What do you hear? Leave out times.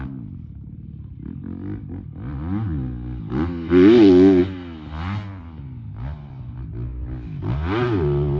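Motocross dirt bike engine revving hard and backing off again and again as it is ridden around a motocross track.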